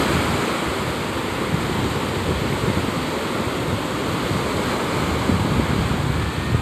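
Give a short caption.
Ocean surf breaking and washing up the shallows of a sandy beach.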